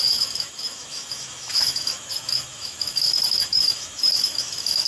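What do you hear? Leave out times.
Insects chirring in a high-pitched chorus that swells and fades in pulses.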